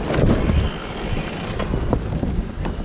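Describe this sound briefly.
Mountain bike rolling down a dirt single track: tyre and trail noise with scattered knocks and rattles from bumps.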